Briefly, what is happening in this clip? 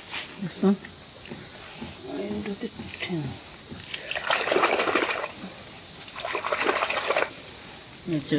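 Steady, high-pitched insect chorus of the mangrove forest.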